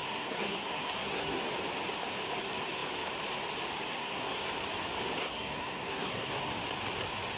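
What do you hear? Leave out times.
Heavy thunderstorm rain falling steadily, a continuous hiss.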